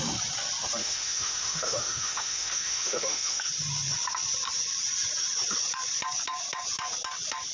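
Workshop noise: a steady hiss with scattered clicks, then from about six seconds in a fast run of light metallic taps with a ringing note, about four a second, like a hammer tapping on metal.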